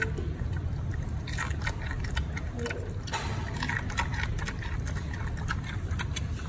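Giant panda chewing a piece of carrot: a run of irregular wet crunches and clicks over a steady low rumble.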